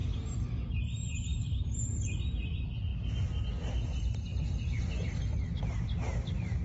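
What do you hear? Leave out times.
Outdoor ambience: birds chirping and trilling over a steady low rumble, with a high, pulsing insect buzz.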